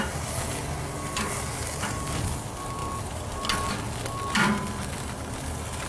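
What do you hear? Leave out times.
Filet mignon steaks sizzling on a hot grill grate over charcoal, a steady hiss.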